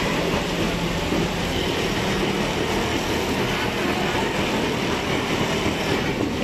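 Automatic template sewing machine stitching steadily: the industrial lockstitch head and the carriage driving the fabric template make a continuous, even mechanical noise.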